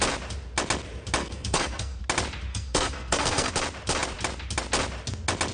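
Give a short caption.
A shootout.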